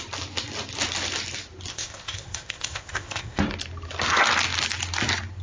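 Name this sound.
plastic packaging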